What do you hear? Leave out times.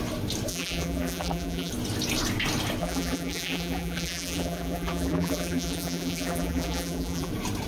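Water splashing and dripping in short, irregular splashes.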